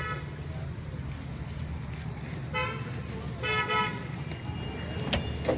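Mahindra Supro van's engine running steadily with a low rumble, while a vehicle horn sounds two short toots, about two and a half and about three and a half seconds in. A few sharp knocks come near the end.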